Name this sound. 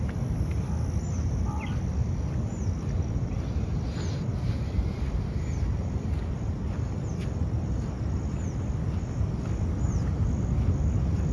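insects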